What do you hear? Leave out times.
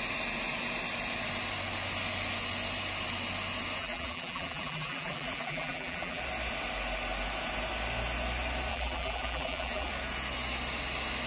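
Leister Triac ST hot air gun running, its fan blowing hot air in a steady airy hiss with a low hum underneath that shifts a couple of times. The fan motor is running again after its burnt-out stator was repaired.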